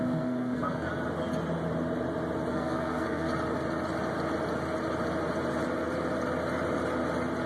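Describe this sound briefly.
Snowcat's diesel engine running steadily while the machine grooms the slope, a constant even hum.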